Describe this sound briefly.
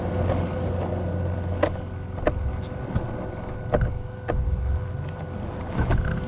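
A small motor running with a steady whine, with scattered clicks and knocks over it.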